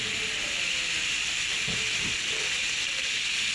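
Hilsa fish pieces sizzling in oil on a flat griddle: a steady frying hiss.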